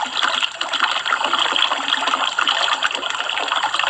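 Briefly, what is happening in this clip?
Shallow stream water trickling over stones, a steady running-water sound.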